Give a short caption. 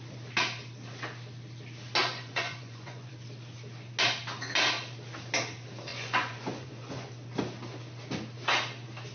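Hockey stick slapping and scraping on a concrete floor as pucks are shot, with pucks cracking and clattering off the net frame and nearby clutter.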